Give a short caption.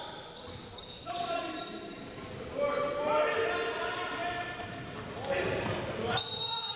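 Basketball being dribbled and sneakers squeaking on a hardwood gym floor during play, with players calling out, all echoing in a large gym.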